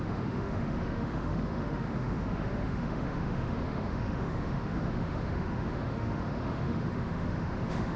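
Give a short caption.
Steady hum and rumble of an electric commuter train standing at a covered station platform, its onboard equipment running, with a faint constant high tone over it.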